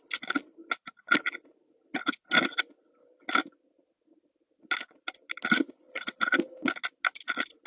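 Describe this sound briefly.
Blue tit moving about in its nest of moss and feathers inside a wooden nest box.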